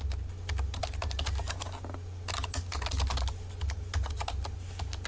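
Typing on a computer keyboard: a run of irregular key clicks with a short lull about one to two seconds in, over a low steady hum.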